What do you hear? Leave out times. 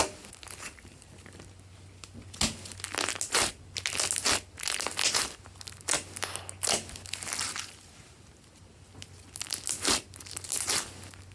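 Hands squeezing, pressing and stretching a large mass of glossy slime, giving irregular sticky clicks, pops and crackles.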